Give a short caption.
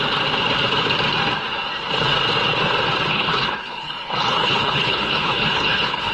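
JENZ HEM 593-R truck-mounted drum chipper running under load, chipping poplar logs fed by its crane, with a steady high whine over the machine noise.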